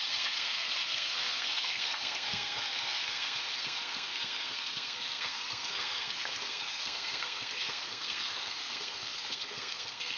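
Spice-coated banana slices deep-frying in hot oil in an iron kadai, freshly dropped in: a steady, dense sizzle that eases slightly toward the end.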